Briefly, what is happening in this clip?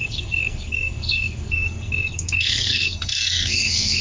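Forest ambience.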